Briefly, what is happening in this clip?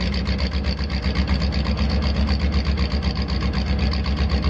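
Gasoline V8 engine of a 1973 GMC 6000 truck running steadily.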